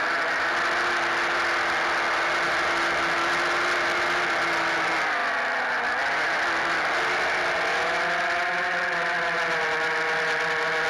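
Racing drone's DYS Samguk 2300KV brushless motors and propellers whining loud and close, heard from the onboard camera. The pitch is steady at first, dips about five seconds in and climbs again a couple of seconds later as the throttle changes.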